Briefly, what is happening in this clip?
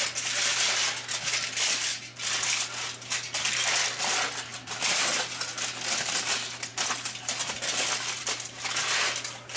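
Aluminium foil crinkling and crackling as it is folded and pressed by hand around a food packet, loud and nearly continuous.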